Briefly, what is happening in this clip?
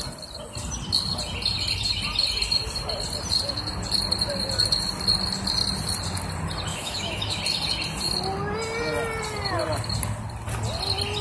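Lakeside ambience: insects trilling steadily at a high pitch over a faint low rumble.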